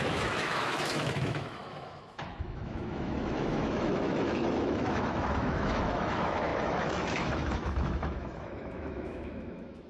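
Two die-cast toy monster trucks rolling down a plastic race track: a continuous rattling rumble of their wheels on the track. It dips briefly about two seconds in, swells again, then fades toward the end.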